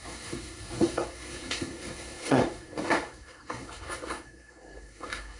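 Cardboard packaging being handled: a small box lifted out of a carton and opened, with rustling and irregular knocks, the loudest a sharp knock about two seconds in.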